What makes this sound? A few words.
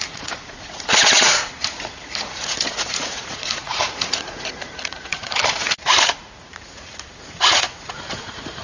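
airsoft gun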